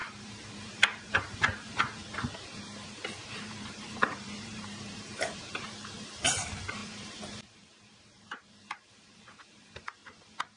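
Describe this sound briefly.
Chef's knife chopping potatoes on a wooden cutting board.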